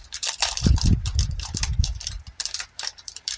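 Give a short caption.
Light clicking and tapping of small objects being handled on a work table.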